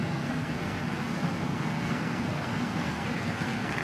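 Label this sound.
toy train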